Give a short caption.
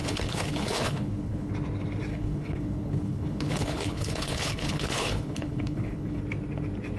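Foil-lined plastic cracker packet crinkling as crackers are taken out of it, in three rustling bursts, with a single sharp click in between and a faint steady hum underneath.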